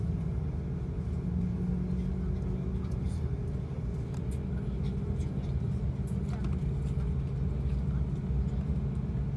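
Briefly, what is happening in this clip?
Steady low rumble and hum heard inside the cabin of an Airbus A340-500 on the ground, from its engines and air systems. A few faint droning tones drift slowly upward in pitch.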